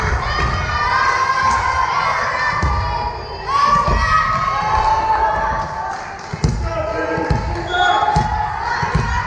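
Girls' voices shouting and chanting in a large gym, with several thuds of a volleyball bouncing on the hardwood floor in the second half.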